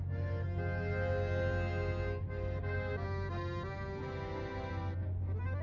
Pont des Arts, Paris, France - Accordion
Two persons are playing accordion on the Paris bridge called pont des Arts.